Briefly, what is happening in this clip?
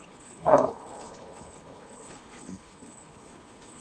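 Greater kudu giving its bark alarm call.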